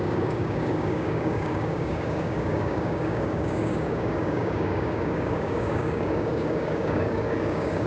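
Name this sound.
truck engine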